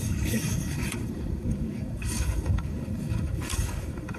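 Hand working at a Honda Accord's white plastic radiator drain valve (petcock) from under the car: two sharp clicks about two and a half seconds apart, with short bits of rustling, over a steady low rumble.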